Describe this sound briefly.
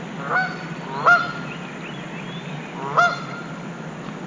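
A bird calling over and over.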